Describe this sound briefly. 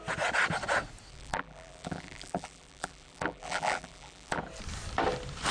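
A blade chopping on wood.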